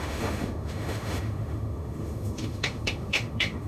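A few short, sharp clicks from handling things on the work table, bunched together from about two and a half seconds in, over faint room noise.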